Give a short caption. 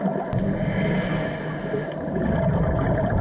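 Underwater sound on a scuba dive: a steady droning hum, like a boat motor heard through the water.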